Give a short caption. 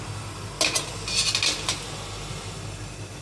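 A metal utensil clinking and scraping against a perforated stainless-steel steamer tray as steamed momos are lifted off it: a handful of short, separate clatters over a faint steady low hum.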